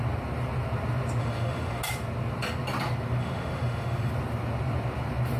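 Steady low hum of a kitchen extractor fan. Cookware clinks sharply once about one and a half seconds in, then knocks twice more lightly about a second later.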